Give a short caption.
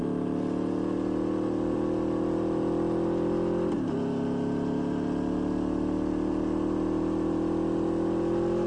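Aprilia Tuono V4 1100's V4 engine through a Racefit aftermarket exhaust, recorded on the bike under way.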